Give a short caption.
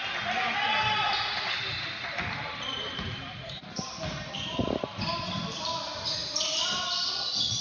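A basketball bouncing on a hardwood court during a game, with many short knocks, and players' and onlookers' shouts and chatter echoing through a large gym.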